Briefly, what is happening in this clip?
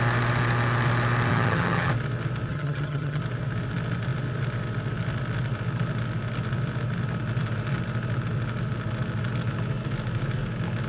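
Hotpoint dishwasher motor pump assembly running in the drain cycle: a steady motor hum under the rush of water being pumped out, on a unit that is draining slowly.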